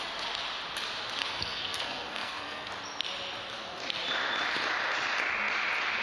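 Scattered sharp clicks of a table tennis ball on the table and bats, over the steady noise of a busy hall with several tables in play. The background noise grows louder about four seconds in.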